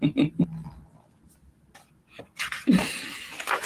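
A man's short chuckles, then a brief vocal sound and paper rustling as a hardcover picture book's page is turned.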